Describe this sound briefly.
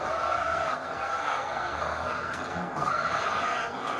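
A flock of caged laying hens clucking and calling continuously, many voices overlapping, with a few short rising calls standing out.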